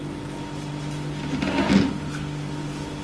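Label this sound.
cloth wiping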